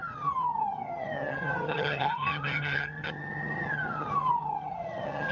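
Police car siren on a slow wail, gliding up and down about every four seconds, heard from inside the pursuing car over the steady hum of its engine.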